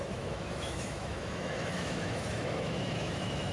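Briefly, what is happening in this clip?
Freight cars of a CSX intermodal train rolling past close by, with a steady rumble and clatter of steel wheels on the rails.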